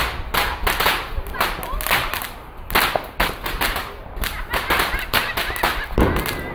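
Fireworks display going off: a dense run of sharp crackling reports, several a second, with a heavier boom about six seconds in.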